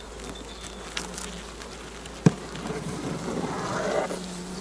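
Honeybees buzzing over an open hive in a steady hum. About halfway through comes a single sharp crack as a hive tool prises a frame free, then a rougher scraping swell of wood on wood as the frame is lifted out.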